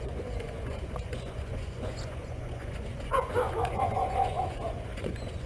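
A goat bleating: one long, wavering call about halfway through, over a steady low rumble.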